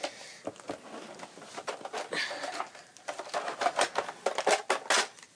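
Irregular clicks and short rustles, like hands working an object at close range, with the loudest sharp click a little after five seconds in.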